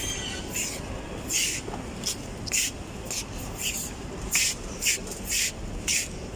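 Short scuffing and rustling sounds, about two a second and uneven, from a person walking while holding the recording phone, over a low steady hum of indoor background.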